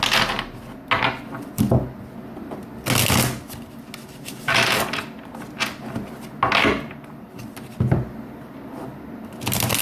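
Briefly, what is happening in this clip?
A deck of tarot cards being shuffled by hand.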